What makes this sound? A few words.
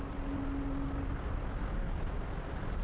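ship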